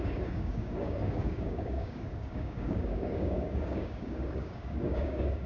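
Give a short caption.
Cabin noise of a Line 1 refurbished resistor-control electric train running at speed, heard from inside the passenger car: a steady low rumble of wheels on track, with frequent short clacks and knocks over rail joints.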